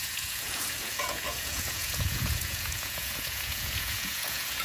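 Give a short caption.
Venison heart and vegetables sizzling in a cast iron skillet over an open wood fire, with a metal spatula now and then clicking against the pan.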